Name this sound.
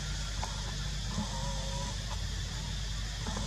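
animal call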